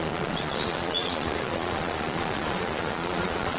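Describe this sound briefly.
Steady rush of a waterfall's cascades pouring over rock.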